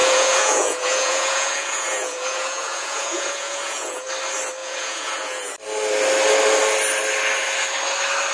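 Angle grinder with a thin disc grinding a forged steel hook blade: a steady motor whine under a harsh rasping hiss of disc on steel, with a short break about five and a half seconds in before it carries on.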